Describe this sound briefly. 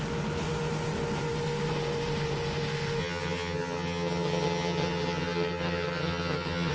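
FPV racing quadcopter's brushless motors and propellers whining steadily as heard from its onboard camera, the pitch wavering slightly with throttle.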